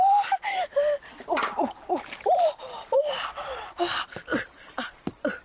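A woman's short, wordless exclamations and gasps of surprise, a rapid string of 'oh'-like calls rising and falling in pitch, on finding eggs under a goose.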